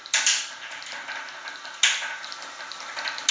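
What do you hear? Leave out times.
Vertical blind slats clinking and clattering against each other as a motor-driven bead chain turns them open.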